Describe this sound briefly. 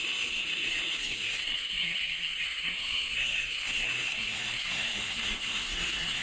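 Steam locomotive and its train running past.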